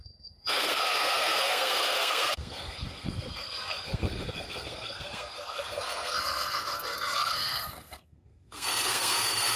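Cordless drill driving a hole cutter through wet steel plate: loud cutting noise for about two seconds, then a quieter stretch of running with a few low knocks. It stops briefly near the end and then cuts loudly again.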